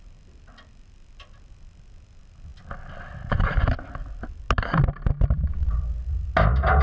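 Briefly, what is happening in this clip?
Water splashing hard in irregular bursts as a large cod thrashes at the surface beside the boat while it is being landed, with a few sharp knocks.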